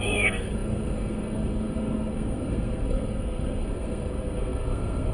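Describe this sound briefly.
A car's engine and tyre noise heard from inside the cabin while driving: a steady low rumble.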